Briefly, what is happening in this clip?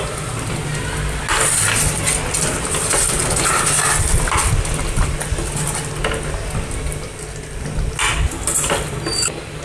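A spoon stirring thin prawn masala gravy in a stainless steel pot, scraping and clinking against the metal sides.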